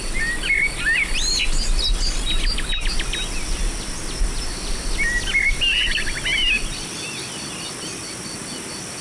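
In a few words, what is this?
bird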